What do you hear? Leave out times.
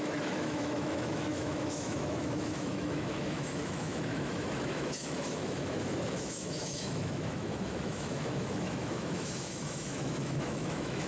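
Freight train passing over a steel railroad bridge: a steady rolling rumble with wheels clattering on the rails and high wheel squeal at times.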